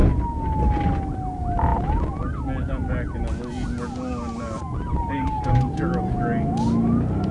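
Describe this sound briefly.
Police car siren sounding over engine and road noise.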